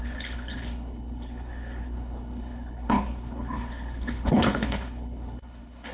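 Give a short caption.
Chunky cooked pumpkin soup being spooned from a ceramic bowl into a plastic blender jar: soft wet plops and scraping, with a few sharp clinks of the metal spoon against the jar and bowl.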